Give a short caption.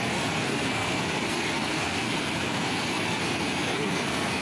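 Steady, loud roar of the broad, flood-swollen Hogenakkal Falls on the Kaveri River pouring over a rocky ledge in muddy torrents.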